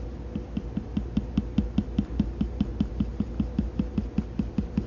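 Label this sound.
stylus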